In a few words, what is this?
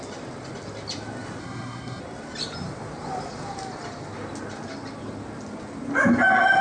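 rooster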